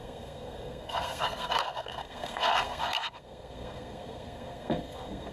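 Crinkly rustling and scraping close to the microphone in two bursts between about a half and three seconds in, then a single sharp knock about four and a half seconds in, over a steady low hum.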